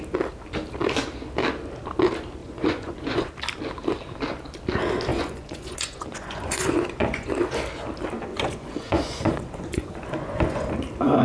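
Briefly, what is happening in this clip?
Two people eating rice and pork curry by hand, close to the microphone.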